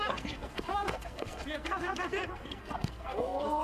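Men's voices calling and talking over one another in short bursts, with scattered light knocks.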